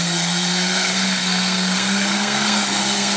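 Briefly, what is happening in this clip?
Turbocharged diesel engine of a Case Pro Stock pulling tractor running flat out under load as it drags the weight sled down the track. The engine note holds steady but wavers up and down in pitch several times.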